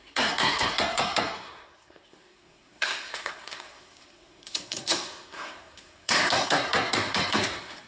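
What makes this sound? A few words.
hammer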